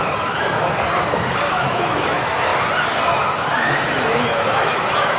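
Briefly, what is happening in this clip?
Several electric RC off-road buggies racing, their motors giving overlapping high whines that keep rising and falling in pitch as the cars speed up and brake.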